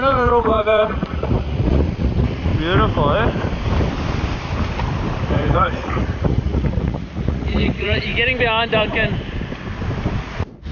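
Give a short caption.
Strong wind buffeting the microphone over breaking surf, a dense low rumble. Short calls from a voice break in at intervals.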